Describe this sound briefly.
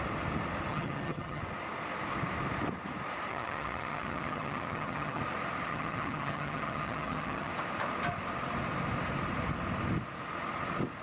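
Ford F-Series mechanics truck's engine running steadily to power the hydraulics of its National N80 crane while the boom is worked, with a steady high whine over the engine's sound.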